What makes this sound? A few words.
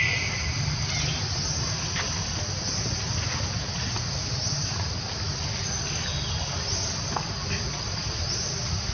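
insects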